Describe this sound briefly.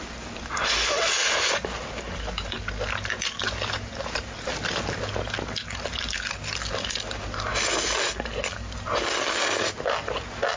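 A person biting and chewing sauced barbecue skewer meat, many small crunching bites.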